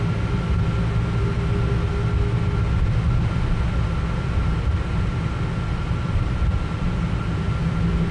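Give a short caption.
Cabin noise of a Boeing 777-200ER taxiing, heard from a window seat over the wing. A steady low rumble of the Rolls-Royce Trent engines at taxi power and the rolling gear, with a steady high whine over it.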